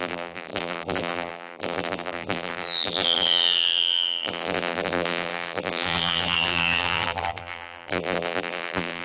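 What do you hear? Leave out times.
Fireworks going off in rapid volleys of sharp bangs and crackling, in bursts with brief lulls between them.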